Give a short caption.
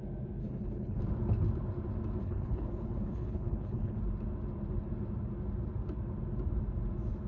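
Road noise inside a moving car at highway speed: a steady low rumble of tyres and engine with a constant low hum.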